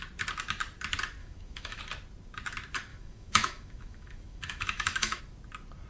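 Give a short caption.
Computer keyboard being typed on in short bursts of keystrokes.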